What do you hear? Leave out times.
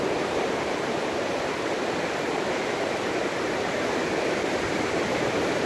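Sea surf washing onto a sandy beach.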